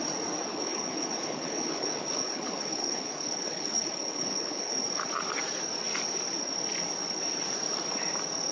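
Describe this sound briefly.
Crickets chirring in a steady, high-pitched trill.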